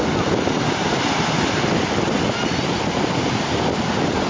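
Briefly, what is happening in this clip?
Ocean surf breaking and washing up the sand in a steady wash, with wind buffeting the microphone.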